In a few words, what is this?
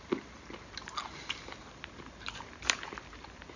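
chewing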